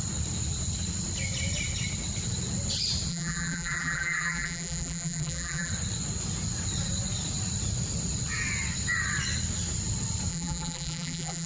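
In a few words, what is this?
bird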